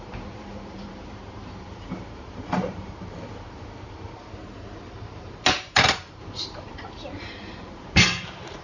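Kitchen things being handled: sharp knocks and clatters, a pair about five and a half seconds in and the loudest about two seconds later, then a run of small clicks, over a steady low hum.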